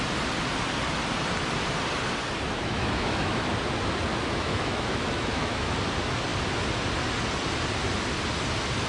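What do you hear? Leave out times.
Steady rush of water from a waterfall and a fast stream.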